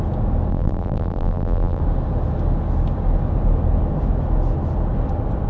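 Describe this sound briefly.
Steady low drone inside the cabin of a 2013 Porsche Cayenne 3.0 V6 diesel cruising at about 60 mph on the motorway: engine hum mixed with tyre and road noise, unbroken throughout.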